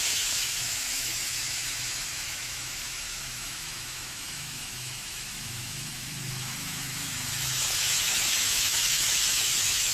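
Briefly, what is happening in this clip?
N-gauge 500 series Shinkansen model train running on its track.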